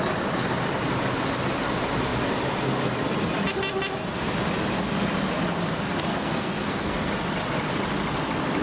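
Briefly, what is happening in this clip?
Heavy trucks, a Scania tipper among them, driving slowly past with their diesel engines running, and a horn tooting.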